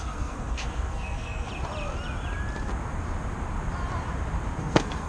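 A tennis racket strikes the ball once, sharply, about five seconds in: the serve. Under it runs a steady low outdoor rumble.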